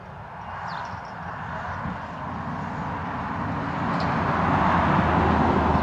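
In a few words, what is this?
steam locomotive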